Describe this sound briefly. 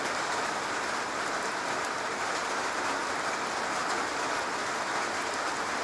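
Steady rain falling on a garage roof: an even hiss of many small drop impacts that keeps the same strength throughout.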